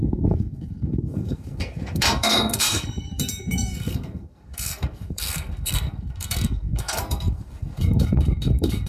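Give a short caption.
Wrench loosening the light-bracket bolts on a semi truck's aluminium bumper: a run of metal clicks and knocks.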